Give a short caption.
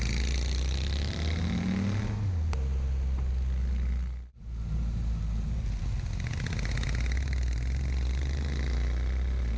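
Motorcycle engine running under way with loud wind rush on the camera microphone.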